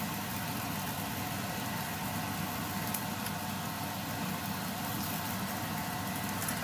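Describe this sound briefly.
A steady mechanical hum with several held tones, unchanging throughout, with a few faint clicks.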